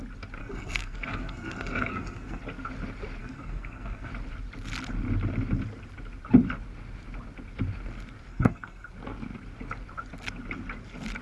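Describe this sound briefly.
Sea kayak moving through choppy water.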